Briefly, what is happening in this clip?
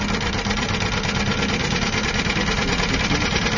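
Single-cylinder spark-ignition test-bed engine running on propane.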